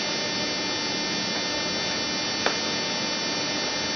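Steady electrical hum with a faint hiss: room tone in a classroom, with one faint click about two and a half seconds in.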